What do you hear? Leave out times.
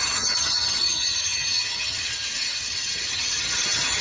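Covered hoppers and tank cars of a long freight train rolling past close by.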